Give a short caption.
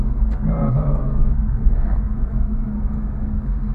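Steady engine and road hum inside a moving car's cabin during slow city driving.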